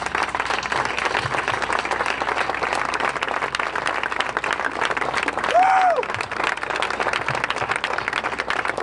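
A crowd applauding, dense and steady, with one short rising-and-falling cry from someone in it about six seconds in.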